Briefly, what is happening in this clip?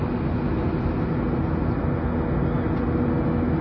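Steady cabin noise of a jet airliner in flight.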